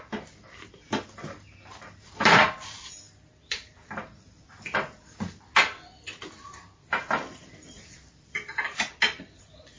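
Cutlery clinking and scraping on dinner plates as people eat, in irregular taps, with one louder clatter about two seconds in.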